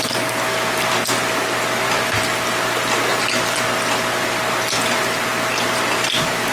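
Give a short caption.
Close-miked eating by two people eating fried milkfish and rice with their hands: scattered wet clicks and smacks of chewing and of fingers in the rice.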